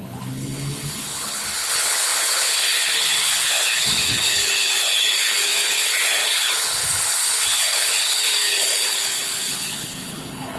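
Small handheld power tool, an angle-grinder-type cutter, cutting through a wooden plank. The high-pitched cutting noise builds about one and a half seconds in, holds, and fades near the end.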